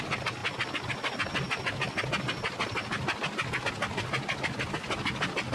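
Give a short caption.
Inflatable camping sleeping pad being pumped up by foot through its built-in foot pump.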